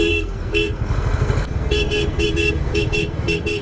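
Royal Enfield Classic 350's single-cylinder engine running steadily under the rider, with a vehicle horn sounding short beeps: one or two near the start, then a quick string of them from about halfway through.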